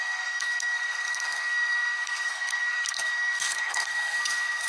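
Scattered faint clicks and soft crackles of hands handling plastic plant pots and loose potting soil, over a steady high-pitched whine.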